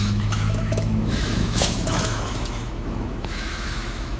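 Pug snorting through its nose while holding a stainless steel food bowl in its mouth: a few noisy breaths, with a sharp click about two seconds in.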